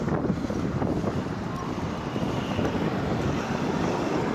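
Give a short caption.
Wind buffeting the microphone of a moving rider, a steady rushing noise, with street traffic and passers-by's voices underneath.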